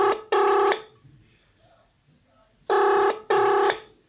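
Telephone ringing tone in the double-ring pattern: two short rings, then two more about three seconds later, each ring a steady buzzy tone.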